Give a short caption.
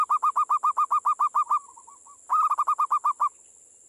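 Wild zebra dove (perkutut) calling with fast, stuttering, pulsed coos.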